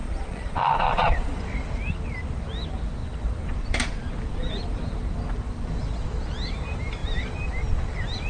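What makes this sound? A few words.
goose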